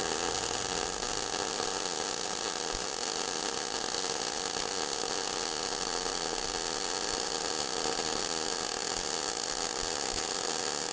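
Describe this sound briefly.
Wire-feed (MIG) welding arc from a Weldinger MEW 201 SYN ECO inverter welder laying a bead on a thicker steel piece.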